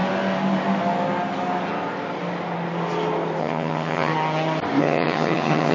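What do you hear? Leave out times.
Race car engines running hard as touring cars lap the circuit, their pitch rising and falling through gear changes and as the cars pass. The sound changes abruptly several times.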